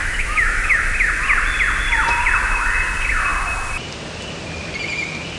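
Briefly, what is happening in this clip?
Outdoor nature ambience that changes abruptly several times. Small birds chirp repeatedly over a steady wash of trickling water.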